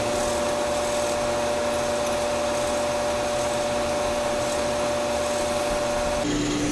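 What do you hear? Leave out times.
Steady whir and hum of fans running: a pellet stove and an electric heater powered from a portable power station that is working near its maximum load.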